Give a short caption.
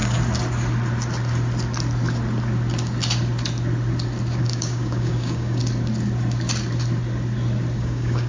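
Close-up eating sounds of charbroiled oysters being chewed, with scattered sharp clicks and rustles of oyster shells handled on a foil-lined tray, over a steady low hum.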